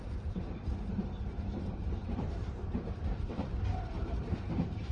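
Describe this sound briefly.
205 series electric train running along the line, heard from inside the car above its line breaker: a steady rumble and clatter of wheels on track.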